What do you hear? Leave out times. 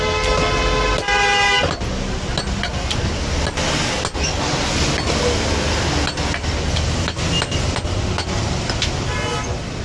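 Sharp knocks of a butcher's cleaver striking goat meat and bone on a wooden chopping block, at an irregular pace.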